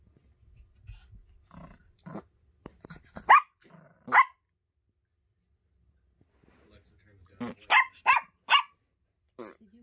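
Small Yorkshire terrier barking: two sharp barks about three and a half and four and a half seconds in, then a quick burst of three or four barks near the end, with a few softer sounds before the first bark.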